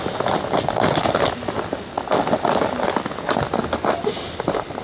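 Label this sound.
markers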